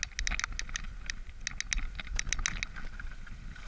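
Mountain bike descending a rough, leaf-covered dirt trail: a string of sharp metallic clicks and rattles from the bike over a steady low rumble of tyres and wind, the clicks thinning out after about three seconds.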